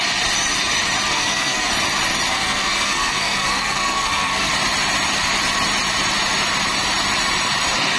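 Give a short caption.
Vertical band sawmill running steadily, its band blade sawing through meranti timber as the log and slab are fed through: a steady, even mechanical noise that does not let up.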